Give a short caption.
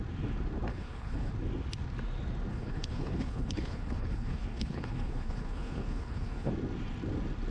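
Wind buffeting the microphone of a camera on a moving bicycle: a steady, loud low rumble.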